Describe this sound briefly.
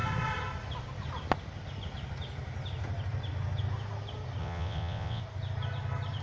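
Outdoor background: a steady low hum under rapid, short high chirps.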